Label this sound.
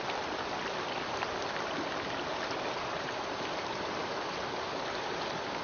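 river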